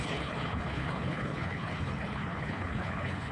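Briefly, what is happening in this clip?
Outdoor pitch-side ambience: a steady low rumble under distant, indistinct voices of players.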